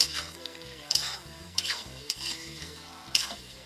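Long metal spatula scraping and knocking against a metal kadai as mixed vegetables are stirred, sizzling in the hot pan; about five scrapes.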